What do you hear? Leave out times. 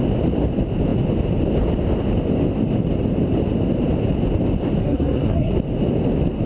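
A car driving along a winding road, heard from an on-board camera: a steady, loud rumble of engine, tyres and wind on the microphone.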